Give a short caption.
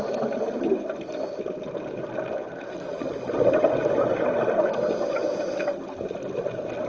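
Underwater bubbling from a scuba diver's regulator.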